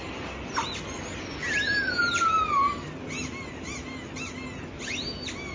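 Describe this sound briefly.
Short high-pitched squeaks in quick clusters.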